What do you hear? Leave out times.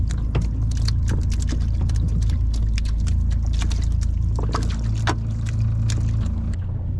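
A shrimp cast net being handled on a boat deck: water dripping and small clicks and crackles as the wet net and its lead line are gathered and lifted.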